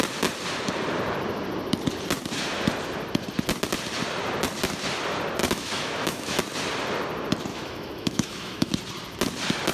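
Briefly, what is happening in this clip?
Fireworks display.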